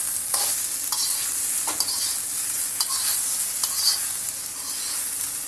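Vegetable fried rice sizzling in a hot wok while a spatula tosses and stirs it. Steady frying hiss, with a scrape or knock of the spatula against the wok every half second to a second.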